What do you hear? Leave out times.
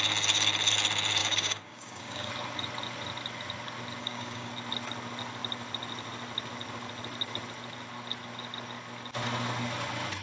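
Carbide end mill cutting a full-depth 1/4-inch keyway in annealed 4140 steel on a round-column mill-drill at 1600 RPM: a loud, steady cutting noise with a little rattle.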